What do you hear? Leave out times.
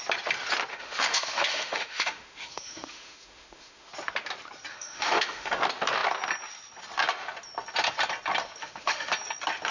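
Rigid plastic shroud being pried and worked free of a pressure washer frame.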